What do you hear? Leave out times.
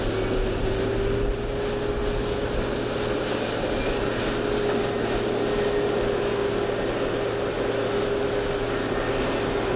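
Kobelco SK200 hydraulic excavator working: its diesel engine and hydraulic pump run with a steady whine.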